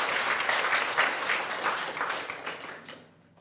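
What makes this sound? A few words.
applause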